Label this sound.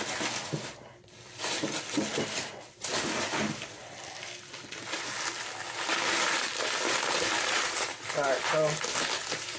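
bubble wrap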